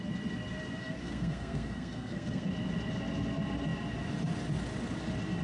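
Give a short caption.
Metro-North commuter train running past the platform and pulling away. Its wheels click rhythmically over the rail joints under a steady rumble.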